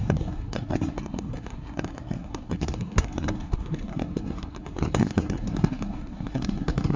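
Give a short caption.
Fireworks display: a continuous barrage of bangs and crackling from many shells bursting at once.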